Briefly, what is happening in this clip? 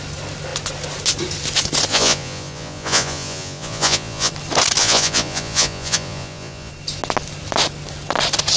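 Scattered light clicks and rustles from a ragdoll kitten moving about on a tiled floor and poking against a cardboard box.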